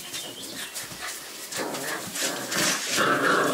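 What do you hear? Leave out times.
Six-week-old puppies playing: light pattering and rustling of the shredded-paper bedding.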